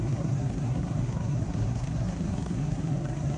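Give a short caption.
Engine-driven water pump running steadily while draining the pond.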